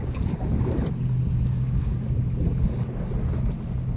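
Boat engine running at idle with a steady low hum, under wind buffeting the microphone.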